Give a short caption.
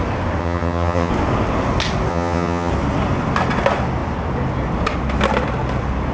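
Steady outdoor hiss with a scatter of sharp clacks of skateboards hitting concrete.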